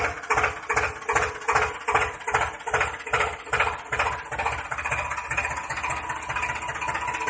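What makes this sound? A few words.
tractor engine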